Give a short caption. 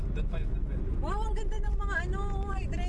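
Steady low road and engine rumble inside a moving car's cabin, with people's voices talking over it on and off.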